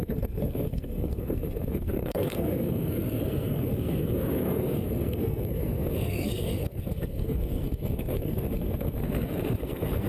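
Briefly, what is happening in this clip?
Wind rushing over the microphone of a paraglider in flight: a loud, steady, low rush of air with no breaks.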